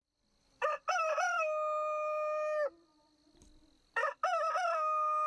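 A rooster crowing twice. Each crow opens with a few short broken notes and ends in a long, level held note of about a second and a half.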